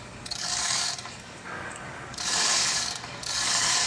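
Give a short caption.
Hand-operated chain hoist being worked.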